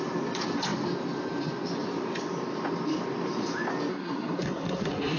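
Inside an R188 subway car running on elevated track: a steady rumble of wheels on rail, with sharp clicks and knocks from the wheels over rail joints, once about a second in and several in a row near the end.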